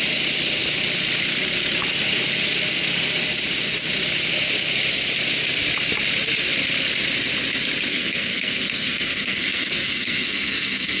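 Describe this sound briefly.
Crackling and light clinking from a horse-drawn plough working through dry stubble, with its chains and harness, over a steady hiss.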